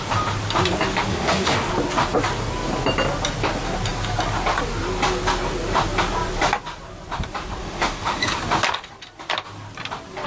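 Wooden handloom being worked by hand: rapid, rhythmic clacking and knocking of its wooden parts. The clacking stops about six and a half seconds in, and after that there are only a couple of single loud knocks.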